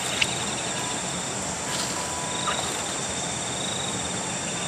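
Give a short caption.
Steady stream water running.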